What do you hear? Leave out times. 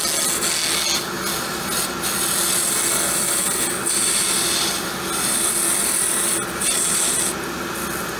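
Wood lathe running with a steady motor hum while a turning tool cuts a wooden slimline pen blank spinning between centers.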